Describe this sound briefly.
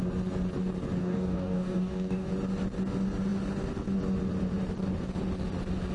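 Ski-Doo snowmobile engine running at a steady cruising speed, heard from the rider's seat.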